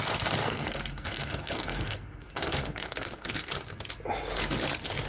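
Clear plastic bags around model-kit runners crinkling and rustling as they are handled and lifted, with small clicks of the plastic parts, and a short pause about halfway through.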